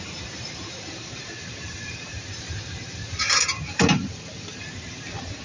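Steady low hum inside a van's cabin, with a brief rustle and then a single sharp knock about four seconds in.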